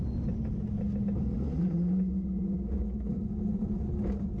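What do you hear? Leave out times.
An engine at low revs, its note rising and falling with the throttle over a steady low rumble.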